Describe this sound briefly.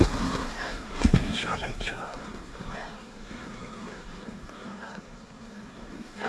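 Hushed woods while a rifle is held on a bird.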